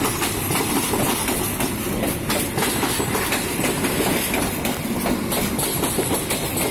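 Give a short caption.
Passenger coaches of a train rolling past close by, wheels clattering over rail joints with some squeal.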